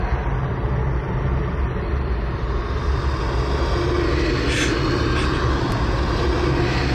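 A low, steady rumbling drone, with a woman's short gasping sob about four and a half seconds in.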